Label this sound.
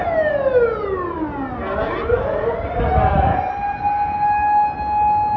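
siren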